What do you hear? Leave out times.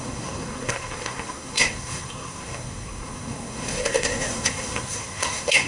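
Handling noise from a plastic toy locomotive being lifted from and turned over above its plastic packaging tray.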